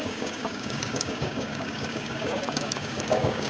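A long-handled metal ladle scraping and stirring a thick khoya-and-sugar paste in a large metal karahi, with scattered knocks of the ladle against the pan over a steady low rumble.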